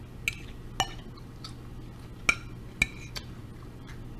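Metal fork clinking against a dinner plate while picking up food: several sharp, separate clinks a half-second or so apart, over a steady low hum.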